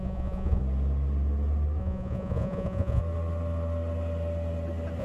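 Motorboat engine running hard as a blue aluminum cabin river boat speeds past on a fast-flowing river, throwing spray. It drones steadily, and its pitch rises slightly about halfway through.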